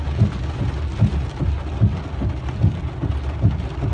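Inside a vehicle's cab in the rain: a steady low engine and road rumble with rain noise, and the windshield wipers sweeping with a soft low thump about every 0.8 seconds.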